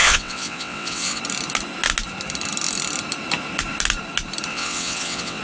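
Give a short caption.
Fishing reel ratcheting and clicking while a hooked trout is played through the ice.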